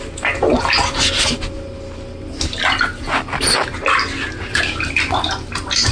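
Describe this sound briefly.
Goslings splashing and dabbling in shallow water in a bathtub: irregular small splashes and drips, sometimes several in quick succession, with short quiet gaps between.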